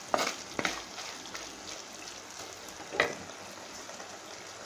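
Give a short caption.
Wooden spatula stirring and scraping a thick, oily vegetable pickle mixture in a clay pot, over a soft steady sizzle.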